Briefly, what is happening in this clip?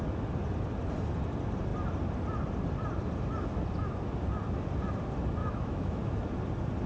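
Steady low rumble of distant city traffic.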